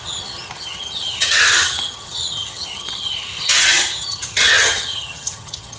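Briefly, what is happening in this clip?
Yellow-vented bulbul chick at the nest begging with five short, harsh, hissing calls while an adult feeds it, with faint thin chirping between them.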